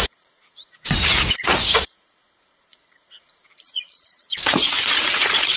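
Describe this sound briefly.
Small stone chips scraped up with a miniature metal shovel and clattering into a small metal bowl in a few short bursts.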